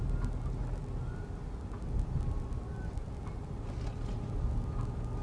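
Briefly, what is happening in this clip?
Off-road 4x4 driving on a rough dirt track, heard from inside the cabin: a steady low engine and tyre rumble with a few short knocks and rattles from the bumpy ground.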